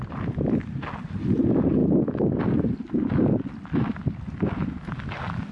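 Wind buffeting the microphone in uneven gusts, with footsteps on a gravel path.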